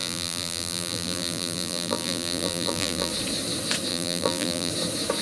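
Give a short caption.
Kuru börek frying in butter in a pan over a gas burner, a steady sizzle.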